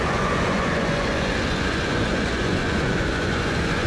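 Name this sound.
freight train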